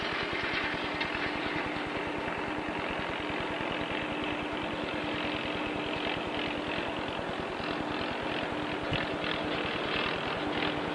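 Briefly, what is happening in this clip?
A freight train rolling past, railcar wheels rumbling with some clickety-clack over rail joints.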